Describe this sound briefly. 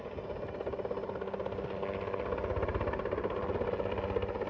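Sikorsky helicopter flying with a load slung beneath it on a long cable.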